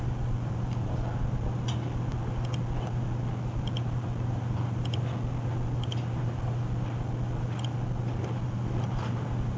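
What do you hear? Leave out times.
Steady low hum over a background hiss.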